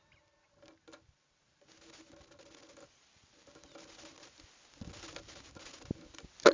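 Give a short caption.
A thin steak frying in a stainless steel skillet while a spatula pushes and scrapes it around the pan.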